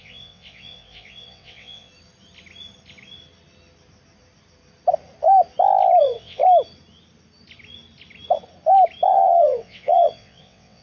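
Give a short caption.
Spotted dove cooing.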